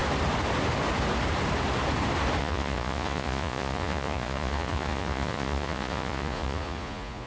桃米溪, 桃米里 Nantou County - Weir
Weir, Flow sound
Zoom H2n MS+XY